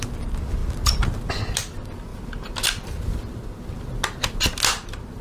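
Sharp plastic clicks and clacks from the Zhiyun Crane 3S gimbal's detachable smart sling handle as its plastic lock and release are worked and the handle is pulled off and snapped back on. Several separate clicks, with a quick cluster about two-thirds of the way through, the last of them the loudest.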